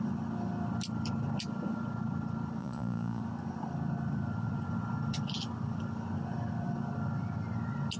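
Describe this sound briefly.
Sharp metallic clicks and clacks from a pump-action shotgun being handled and worked as its shells are unloaded.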